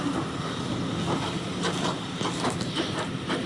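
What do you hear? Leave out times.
English Electric Class 20 diesel locomotive engine running steadily as the locomotive approaches slowly.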